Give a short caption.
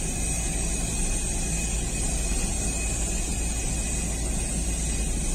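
Jet engines of a twin-engine business jet running as it rolls along the runway: a steady roar with a thin high whine over a strong low rumble.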